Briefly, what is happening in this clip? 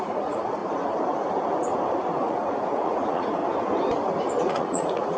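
Steady rush of wind through trees, with about six short, very high bird chips scattered through it.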